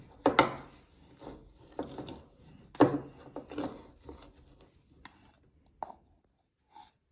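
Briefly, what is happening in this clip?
Pestle pounding and grinding jelly candies in a mortar: irregular knocks of the pestle against the mortar, with scraping and rubbing between strikes.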